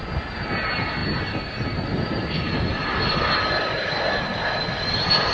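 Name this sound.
jet engine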